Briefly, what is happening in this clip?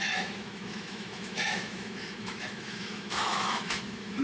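A man breathing hard from the exertion of burpees.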